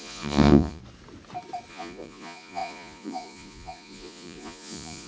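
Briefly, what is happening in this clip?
Goat herd with small neck bells clinking over and over in an uneven patter.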